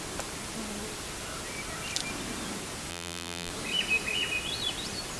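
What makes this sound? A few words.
bird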